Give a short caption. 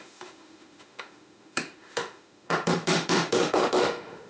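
Rubber mallet tapping the tight-fitting joints of a CNC-cut HPL frame together on a worktop.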